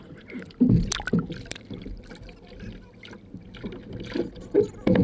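Water splashing and sloshing around a capsized Hobie Cat catamaran, with several loud splashes or knocks, the loudest about a second in and again near the end.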